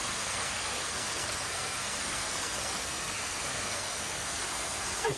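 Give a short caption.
Steady rushing and splashing of water from a man-made rock waterfall pouring into a pool.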